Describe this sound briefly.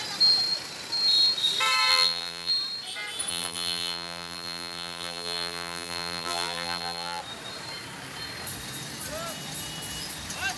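Road traffic running steadily, with motorcycles and auto-rickshaws passing, and vehicle horns tooting several times.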